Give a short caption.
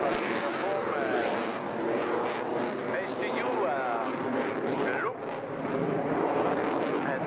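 Dassault Rafale jet fighter flying overhead, its twin Snecma M88-2 turbofan engines running loud and steady. A public-address commentator's voice runs over the jet noise.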